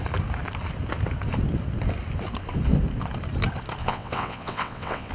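A horse's hooves walking on a gravel yard: irregular clip-clop steps crunching on the stones.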